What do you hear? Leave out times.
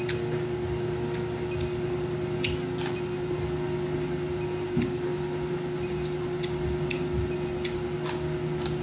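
A person eating crispy fried crab: chewing and crunching, with scattered sharp clicks at irregular moments, over a steady low hum.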